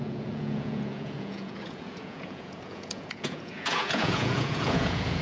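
A Harley-Davidson V-twin motorcycle engine starting about three and a half seconds in and then running loudly, just after a few sharp clicks. Before that there is a low steady engine hum.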